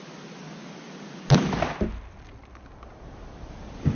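A single .30-06 Springfield rifle shot, heard from beside the ballistic gel target that the bullet strikes. A smaller, sharp bang follows about half a second later, and a softer thump comes near the end.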